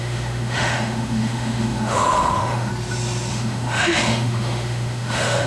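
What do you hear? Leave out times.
A woman breathing hard through her mouth during reverse pull-ups.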